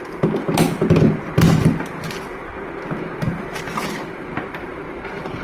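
A Spigen GaN wall charger's plug pushed into a power-strip socket: a couple of clicks, then a sharp knock just under one and a half seconds in. After it come faint handling sounds of the cable and plastic.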